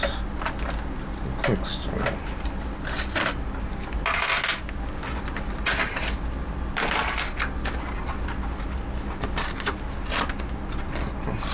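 Small metal multi-tool pieces clicking and clinking as they are handled and set down on a desk, with a few short bursts of crinkling plastic blister packaging.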